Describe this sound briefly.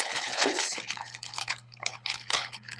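Plastic zip-top bag crinkling and rustling as it is opened and handled, with several sharp clicks.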